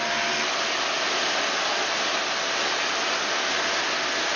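Mountain stream rushing over rocks and a small cascade, a steady rush of water.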